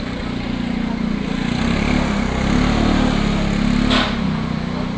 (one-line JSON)
{"title": "虎尾第一零售市場, Huwei Township - Walking in the market", "date": "2017-03-03 09:56:00", "description": "Walking in the market", "latitude": "23.71", "longitude": "120.44", "altitude": "33", "timezone": "Asia/Taipei"}